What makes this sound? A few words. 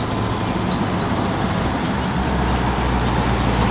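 car engine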